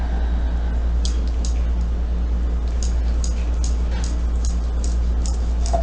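Knife slicing through a cooked pork loin on a wooden cutting board: faint, scattered soft clicks and squishes of the blade through the meat, over a steady low hum.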